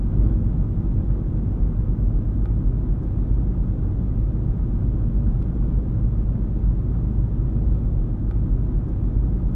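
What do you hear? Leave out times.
A car driving along a road, a steady low rumble of engine and tyres heard from the moving car.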